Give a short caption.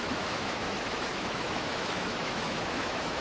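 Rushing stream water, a steady loud noise.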